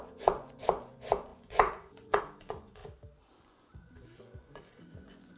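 Chef's knife chopping onion on a wooden cutting board, a steady run of knocks about two or three a second that stops about three seconds in.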